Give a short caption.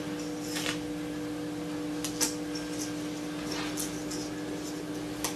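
Plastic deco mesh being folded by hand: about six short, faint rustles over a steady low hum.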